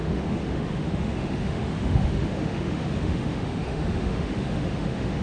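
Steady rushing noise of wind and surf, with wind buffeting the microphone in an irregular low rumble.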